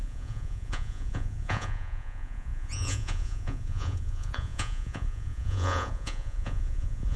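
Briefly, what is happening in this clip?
Shop press forcing a new support bearing down onto an Audi B8 left driveshaft through a pipe, pressing it on until it seats. There is a steady low rumble throughout.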